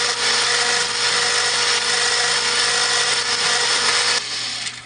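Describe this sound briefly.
Mini mill's spindle motor starting up, running steadily while a twist drill bores into a metal block.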